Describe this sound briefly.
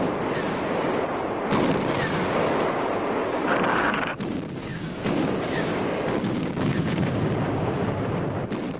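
Battle noise: dense, continuous gunfire mixed with explosions.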